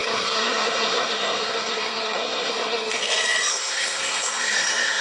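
Bandsaw blade cutting through a bark-covered log, trimming off a knot and cracked end grain: a continuous rasping saw noise that turns brighter about three seconds in.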